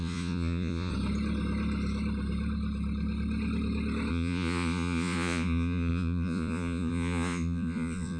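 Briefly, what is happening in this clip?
A vehicle's engine runs steadily, heard from inside the cab while it drives slowly along a rough dirt road.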